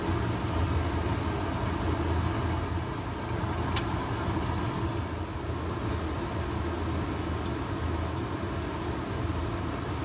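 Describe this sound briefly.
Rempeyek batter of rice flour, peanuts and anchovies deep-frying in hot oil in a pan.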